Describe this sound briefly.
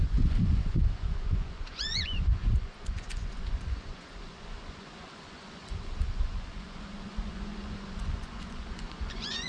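Wild birds at a feeder giving a few short, high, downward-sliding chirps.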